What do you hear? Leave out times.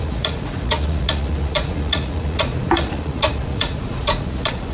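Vintage Toggili weather-house cuckoo clock's weight-driven pendulum movement ticking at a quick, even pace, soft but distinct.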